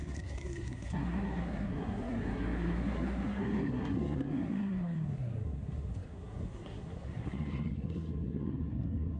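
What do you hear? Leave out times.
Honda CRF450R dirt bike's single-cylinder four-stroke engine revving up and down while riding, its pitch rising and falling repeatedly, with several abrupt cuts in the sound.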